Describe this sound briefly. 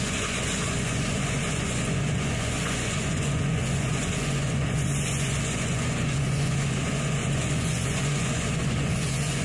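ODB 650 trailer-mounted leaf vacuum running steadily under load, its engine and fan droning loudly with the rush of air and leaves being sucked up the intake hose.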